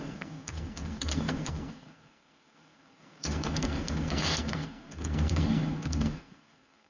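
Computer keyboard typing, faint, in three short runs of keystrokes with brief pauses between them.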